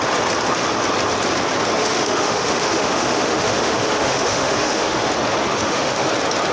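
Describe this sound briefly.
O scale model freight trains running on several tracks at once.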